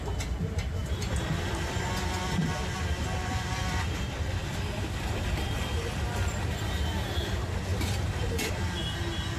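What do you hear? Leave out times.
Steady low rumble and indistinct voices of a street-food stall, with a few sharp metal clinks of a ladle and spatula against the iron dosa griddle.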